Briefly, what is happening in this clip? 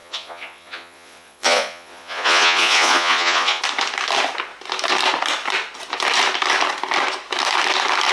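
Thin plastic piping bag crinkling as it is handled, gathered and twisted shut.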